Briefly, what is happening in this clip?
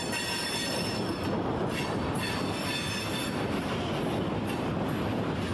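Wheeling & Lake Erie freight train rolling by with a steady rumble.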